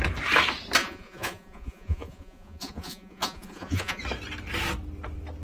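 Handling of a back door as it is unlatched, opened and stepped through: scattered light clicks and knocks, with a short rustle about half a second in, over a low steady hum.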